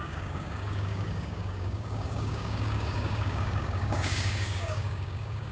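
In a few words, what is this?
school bus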